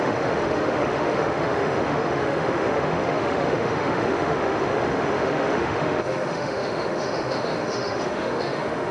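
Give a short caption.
Katun river in high water rushing over rapids and rocks, a steady loud whitewater noise.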